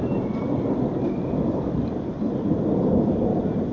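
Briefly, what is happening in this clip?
Thunder rumbling.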